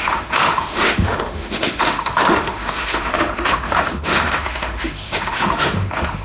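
A malamute sniffing and nosing at a stacked plastic treat puzzle, the plastic layers clacking and knocking irregularly as it pushes them around to uncover treats.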